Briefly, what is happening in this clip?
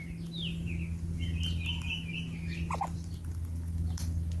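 Red-billed hornbills pecking seed off a stone slab: scattered sharp taps.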